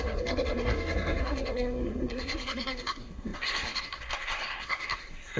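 Plastic eraser rubbing back and forth on a bare Baltic birch wood panel, lifting graphite pattern lines: a faint, scratchy rubbing in short strokes, with a pause near the middle and easing off over the last second or so.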